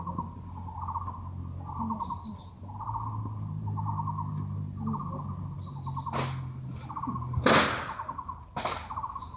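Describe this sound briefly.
Sharp cracks and thuds at irregular intervals from an honor guard's ceremonial drill: rifles and boot heels striking.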